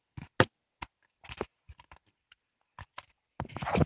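Cardboard box and a paper pamphlet being handled: scattered small scrapes and taps, with a denser paper rustle near the end.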